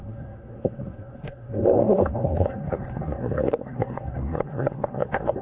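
Underwater sound of a diver's exhaled bubbles gurgling, starting about one and a half seconds in, easing briefly, then building again near the end, over many small sharp clicks.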